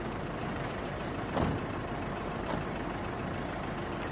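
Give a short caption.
Truck engine of a 14-metre folding aerial work platform running while the boom moves the basket.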